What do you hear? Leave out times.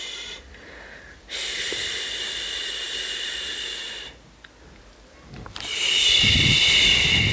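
A cat urinating into tofu cat litter.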